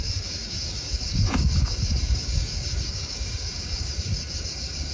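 A single crisp strike of a golf club on the ball about one and a half seconds in, on an uphill approach shot, over a steady high chirring of insects and low wind rumble on the microphone.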